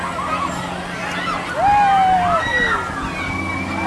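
High, short voice calls and squeals rising and falling in pitch, the loudest one falling slowly about two seconds in. Under them runs a steady low hum of carnival ride machinery.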